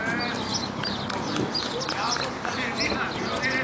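Scattered voices and calls of footballers at training, with a few dull thumps, the loudest just before the end.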